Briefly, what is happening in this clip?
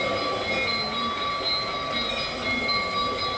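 G-scale garden-railway model train running along its track: a continuous rolling rattle with steady high-pitched tones over it.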